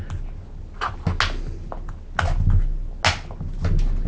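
A few sharp plastic clicks and taps from a Samsung Galaxy J2 Prime being handled, its plastic back cover being worked open.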